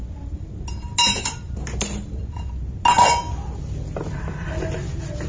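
Metal lid clinking onto a tin-can spirit (alcohol) stove burner to snuff out its flame: three sharp metallic clinks, the middle one lighter.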